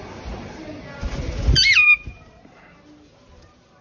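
Alexandrine parakeet giving one short, loud squawk about one and a half seconds in. Its pitch wavers and then drops, and a brief rustle comes just before it.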